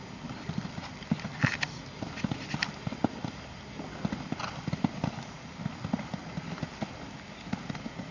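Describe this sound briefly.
Hoofbeats of a Holsteiner mare cantering on a sand arena: a continuous run of soft, dull thuds, with sharper clicks here and there.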